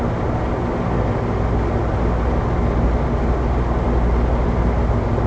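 Steady low rumble and hiss of background noise with a faint low hum.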